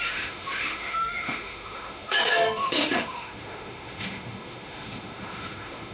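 Aluminium lid set onto an iron karahi: two loud metal clanks about half a second apart, each with a short ringing tone, a little before halfway through.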